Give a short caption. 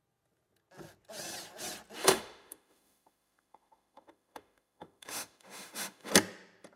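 Cordless Makita impact driver driving screws into pine boards: three short runs, each ending in a sharp crack, with light knocks of wood being handled between them.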